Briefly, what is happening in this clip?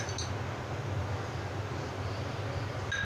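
A spoon clinking against a container as ghee is scooped out and dropped onto biryani rice.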